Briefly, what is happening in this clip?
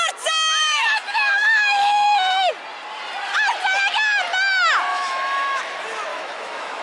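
Bursts of sharp, high-pitched shouting, several yells in quick succession, over a steady crowd murmur in a large hall.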